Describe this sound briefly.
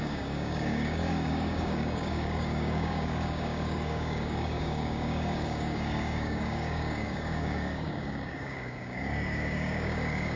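ATV engine running at a steady throttle while driving.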